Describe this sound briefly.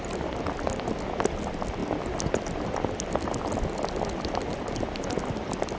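Fluffy cloud slime being stirred and squished by hand: a steady stream of small wet pops and crackles.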